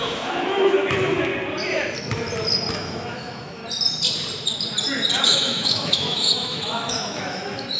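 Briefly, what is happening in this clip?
Basketball game on a hardwood gym floor: the ball bouncing repeatedly, sneakers squeaking in short high chirps, and players calling out.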